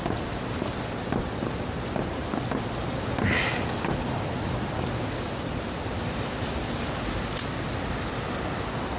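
Footsteps on a hard surface, a few short knocks about half a second apart, over a steady outdoor background hum. A single sharp click comes about seven seconds in.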